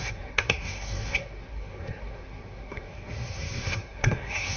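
Straight razor blade being stroked back and forth across a King 1000-grit whetstone while sharpening: a faint scraping hiss on each pass, with a few light clicks.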